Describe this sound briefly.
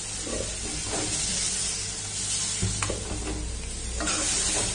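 Onion and spice masala sizzling in an aluminium kadai as cooked moong dal and tomatoes are stirred in with a steel ladle. Several sharp clinks and scrapes of the ladle against the pan come through the steady hiss.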